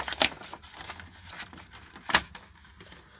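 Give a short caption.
Crinkling and rustling as hands handle the kit's small parts.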